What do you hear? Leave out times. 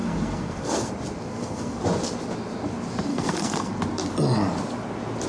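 A few sharp knocks and softer thumps of sealed cardboard hobby boxes being moved and set down on a table, over a steady room hum.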